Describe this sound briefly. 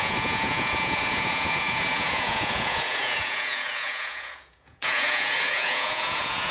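Titan TTB276DRL 850 W corded percussion drill running and boring a row of holes into a wall, its motor pitch rising and falling as it works.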